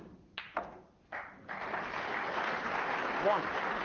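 Snooker balls clicking: the cue strikes the cue ball, then a few sharp knocks as the long red is potted. About one and a half seconds in, the crowd breaks into steady applause for the pot.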